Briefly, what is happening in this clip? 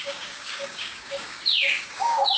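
Birds calling over a steady rapid high trill.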